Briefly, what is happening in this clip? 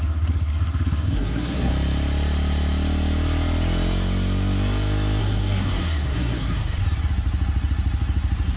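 Yezdi Roadster's single-cylinder engine revved through its exhaust in a throttle loudness test.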